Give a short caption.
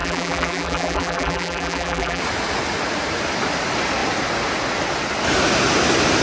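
Ocean surf washing and breaking over shoreline rocks, a steady rush of water.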